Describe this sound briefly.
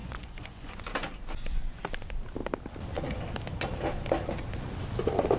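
Small wood fire crackling in a metal fire box, with irregular sharp clicks and clatters as the burning wood is shifted with metal tongs.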